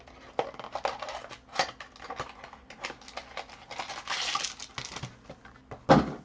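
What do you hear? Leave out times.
Foil trading-card pack wrappers crinkling and tearing as packs are opened and handled, with several sharp clicks and taps in between.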